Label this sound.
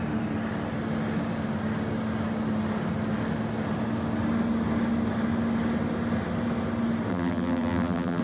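engine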